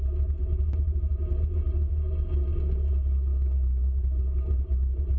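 Polaris Ranger utility vehicle driving across a grassy field: a steady engine and drivetrain hum over a heavy low rumble.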